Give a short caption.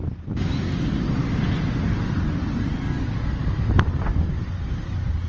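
Low, steady engine rumble and road noise from a vehicle on a rough mountain road.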